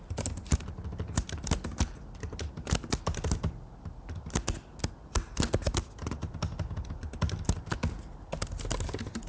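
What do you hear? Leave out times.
Typing on a computer keyboard: irregular runs of key clicks, with a few sharper, louder keystrokes.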